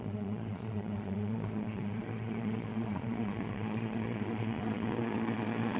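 Boat-racing hydroplanes' two-stroke outboard engines droning as the pack approaches, steadily growing louder.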